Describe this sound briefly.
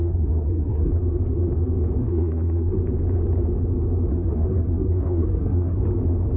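Wind buffeting and road vibration on a bike-mounted GoPro Hero5 Session while riding: a loud, steady low rumble that doesn't let up, with a few faint ticks.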